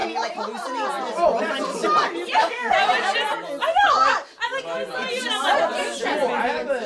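Several people talking over one another: overlapping, excited conversation among a small group.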